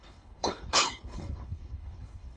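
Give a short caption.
A few sharp knocks of lumber being handled.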